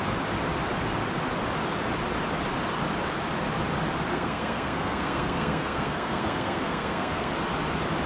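Steady rush of flowing river water, an even noise with no separate events.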